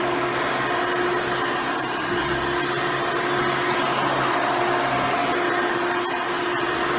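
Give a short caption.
Hoover Elite 350 upright vacuum with an upgraded 7-amp motor running steadily while being pushed over a rug. Its single-row bristle brush roll is working the carpet pile.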